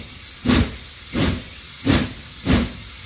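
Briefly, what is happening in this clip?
Steam locomotive starting away up a steep gradient under a steady hiss of steam.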